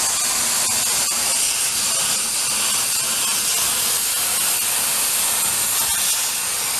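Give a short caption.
Hypertherm plasma cutting torch on a CNC table cutting thin sheet metal: a loud, steady hiss of the arc and its air jet.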